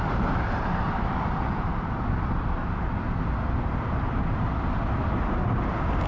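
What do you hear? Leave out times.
Road traffic: a car passing close by.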